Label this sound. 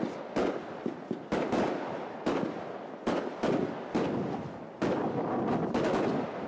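fireworks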